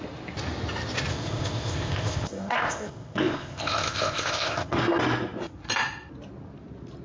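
Cutlery and dishes clinking at a dining table: a soft scraping stretch, then a handful of sharp clinks and knocks in the middle.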